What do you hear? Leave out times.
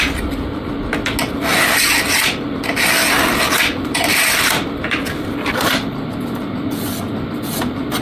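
Irregular knocks and scrapes of tools and metal on a steel sheet.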